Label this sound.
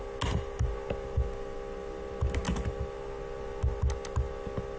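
computer keyboard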